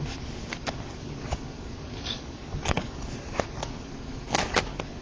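Light clicks and taps of trading cards and thin plastic card sleeves being handled by gloved hands, scattered and irregular, the loudest a quick double tap about four and a half seconds in.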